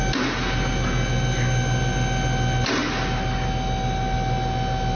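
A steady high-pitched mechanical whine over a low hum from the running car, broken by two sharp clicks, one near the start and one about three seconds in.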